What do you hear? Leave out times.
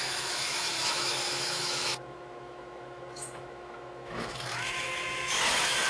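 Table saw running and cutting a slot into a wooden board in repeated passes.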